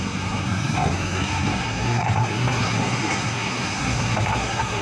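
Boat engine running steadily under wind and rushing water from the churning wake in rough seas, with a few brief knocks.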